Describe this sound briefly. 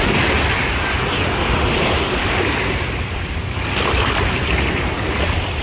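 Small surf waves washing up on a sandy beach, with wind buffeting the microphone.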